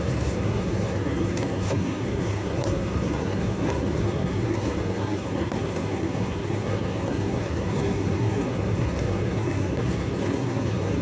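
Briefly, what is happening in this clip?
Steady low background noise with scattered light clicks and taps from hands handling a paper leaflet, cardboard box and watch strap.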